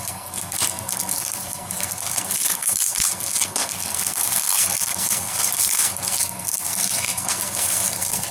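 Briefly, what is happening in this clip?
Plastic poly mailer bag crinkling and rustling as it is worked open by hand.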